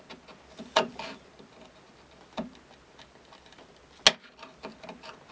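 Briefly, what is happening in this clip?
Flathead screwdriver prying old metal staples out of a wooden TV cabinet: irregular sharp clicks and knocks with short scrapes of the blade against the wood.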